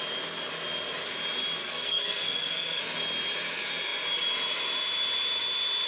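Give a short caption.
Electric mixer running steadily with a high whine, creaming oil with white and brown sugar for a carrot cake batter.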